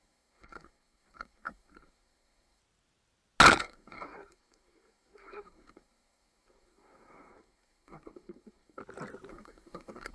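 Carbon-barrelled band speargun firing underwater: one sharp, loud crack about four seconds in. Scattered quieter clicks and rattles of the gun and line come before and after it.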